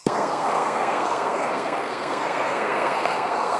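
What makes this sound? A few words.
gas torch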